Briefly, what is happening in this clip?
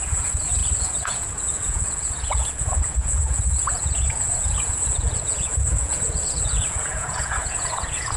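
Outdoor marsh ambience.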